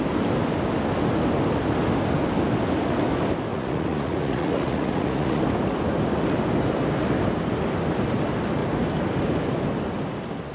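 Loud, steady rush of the flood-swollen upper Danube in spate, fast muddy floodwater surging and churning past. It eases near the end.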